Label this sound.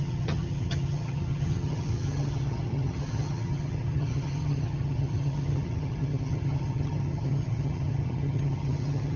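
elevator button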